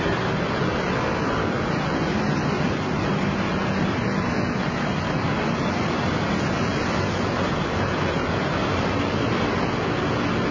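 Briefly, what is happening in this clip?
Dense, steady din of a great many motor scooter engines running together as a packed stream of scooters rides past.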